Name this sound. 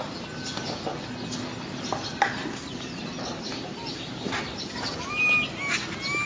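monkey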